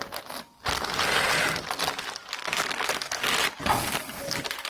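Plastic packaging crinkling and rustling irregularly as it is handled and folded around kit parts.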